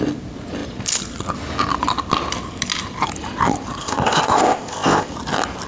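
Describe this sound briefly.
Close-miked biting and chewing of chunks of non-roasted nakumatt clay.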